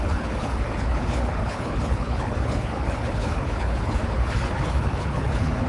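Steady low outdoor rumble of traffic noise, with no distinct event standing out.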